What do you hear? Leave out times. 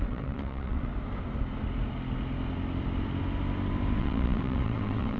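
Triumph Tiger Explorer's three-cylinder engine under way on the road, with wind rushing over the bike-mounted microphone.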